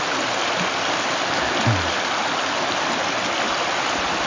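Shallow rocky creek running fast over stones: a steady rush of water.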